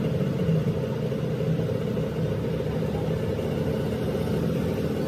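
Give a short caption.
Steady low mechanical drone of a running machine, several held low tones with a rumble underneath.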